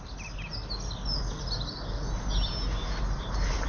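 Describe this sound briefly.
Birds chirping.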